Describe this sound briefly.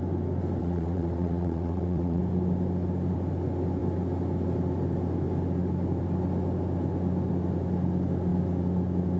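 Turboprop airliner cabin drone: the engines and propellers give a steady low hum with a constant tone, heard inside the cabin next to the propeller.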